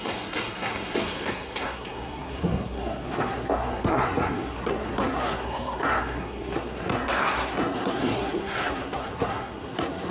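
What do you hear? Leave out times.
Thin sheet steel being worked by hand.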